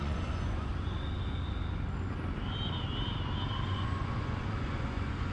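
Motorcycle riding through heavy city traffic: a steady low rumble of engine and road noise, with a faint high warbling tone about two and a half seconds in.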